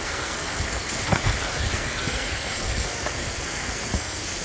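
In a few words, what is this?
stream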